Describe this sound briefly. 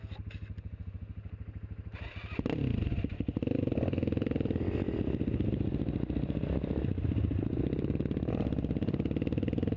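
Quad (ATV) engine idling with an even beat.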